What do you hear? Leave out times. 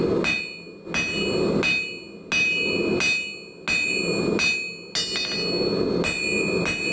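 Hand hammer striking red-hot coil-spring steel on an anvil, forging the point of a cold chisel.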